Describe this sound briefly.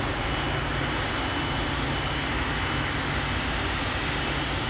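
Jet engines of an Airbus A330-300 (Rolls-Royce Trent 700) running at taxi power.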